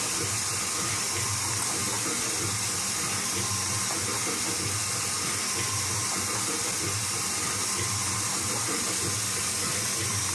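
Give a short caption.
A 1998 Kluge EHD 14 x 22 foil stamping and die-cutting press running.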